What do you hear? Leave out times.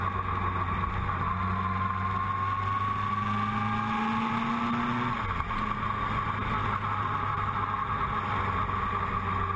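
Motorcycle engine running at road speed, its pitch rising and falling with the throttle.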